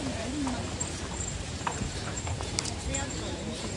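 Busy pedestrian street: voices of passers-by mixed with irregular clicking footsteps on the pavement over a steady low hum of traffic and crowd.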